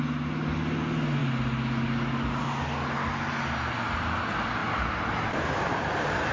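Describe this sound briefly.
A series of vehicles accelerating away one after another.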